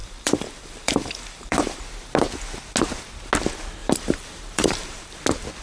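Footsteps walking at a steady pace on wet cobblestones, about three steps every two seconds, each a sharp hard-soled strike.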